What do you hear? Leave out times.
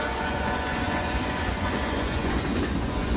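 Freight train horn sounding at a grade crossing.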